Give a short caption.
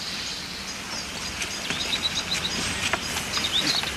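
Small birds chirping in short, repeated high calls over a steady low hiss.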